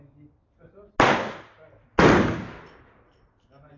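Two pistol shots about a second apart, each loud and sharp with an echo that fades over about a second.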